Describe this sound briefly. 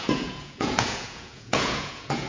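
Badminton rackets striking a shuttlecock in a fast doubles rally.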